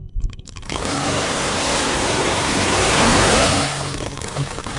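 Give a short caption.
Harsh, heavily distorted static-like noise, clipped near full scale, with two short dips in loudness.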